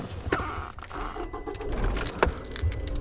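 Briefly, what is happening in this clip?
A bunch of car keys jangling and clicking as they are handled, a run of quick sharp clicks.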